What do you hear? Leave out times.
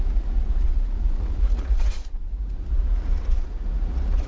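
Camper van driving on a wet road, heard from inside the cab: a steady low rumble of engine and road with a haze of tyre noise on the wet surface.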